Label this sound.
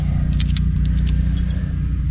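pipe fittings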